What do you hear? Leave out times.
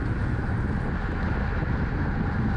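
Wind rushing over a race bike's onboard camera microphone at racing speed: a loud, steady rush with little change throughout.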